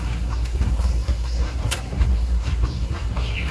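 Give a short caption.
Close-up chewing of a mouthful of raw leafy greens, with many crisp crunches and mouth clicks over a steady low background rumble.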